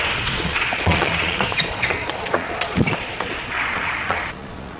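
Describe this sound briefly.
Table tennis rally.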